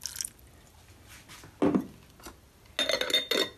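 A brief pour of pepperoncini juice into the slow cooker, then a single sharp knock about one and a half seconds in. Near the end comes a clattering run of ringing glass-and-metal clinks as the slow cooker's glass lid is handled and set on the crock.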